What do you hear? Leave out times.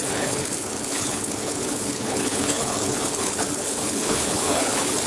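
Two saffron milk cap mushroom caps sizzling steadily on a hot flat-top griddle, salted so they give up their water. Kitchen clatter sounds over it.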